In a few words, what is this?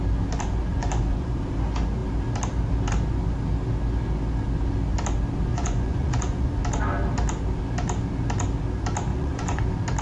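computer mouse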